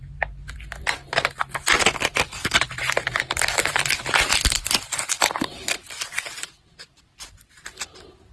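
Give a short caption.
Kinder egg foil and paper wrappers crinkling and tearing as they are peeled and unfolded by hand, in crackly bursts with quiet pauses between.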